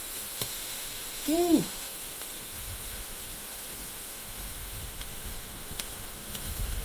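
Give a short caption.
Basting sauce of oil, beer and butter sizzling as it drips from a string mop onto the fire in a Pit Barrel Cooker, a steady hiss with many sharp pops.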